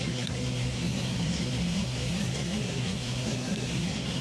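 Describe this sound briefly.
Twin piston engines and propellers of a Cessna 310 droning steadily, heard from inside the cabin during the approach.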